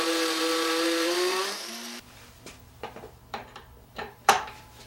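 Angle grinder with a carbide cutter carving spiral grooves into a wooden bowl blank: a steady high whine that rises slightly in pitch and cuts off about two seconds in. After it come several light clicks and knocks over a faint hum.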